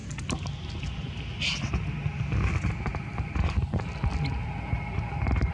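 A long-tailed macaque biting and chewing a green mango: scattered sharp clicks and crunches over a constant low rumble, with a steady high buzz from about one and a half seconds in.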